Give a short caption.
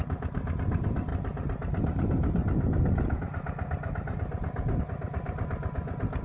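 Kubota RT140 Plus single-cylinder diesel engine on a walking tractor running steadily under load while pulling a plow through the soil.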